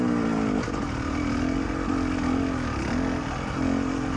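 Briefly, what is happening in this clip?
KTM 250 XC-W two-stroke enduro dirt bike engine being ridden on a trail, the revs rising and falling over and over as the throttle is worked.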